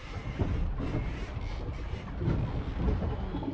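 Wind buffeting the microphone over water noise against a fishing boat's hull at sea, a continuous rough rush with an uneven low rumble.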